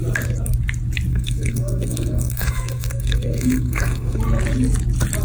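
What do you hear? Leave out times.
Watery dollar-store slime being squeezed and stretched by hand, making a run of small wet clicks and squelches.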